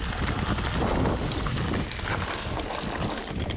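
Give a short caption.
Wind buffeting the microphone over the rumble of mountain bike tyres rolling on a dirt trail, with scattered sharp clicks and rattles from the bike.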